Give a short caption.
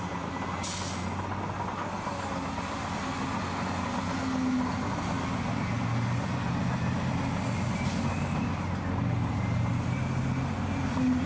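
Heavy Caterpillar diesel engines working: a Cat 385C LME excavator tipping earth into a Cat 769D off-highway dump truck, and the loaded truck pulling away.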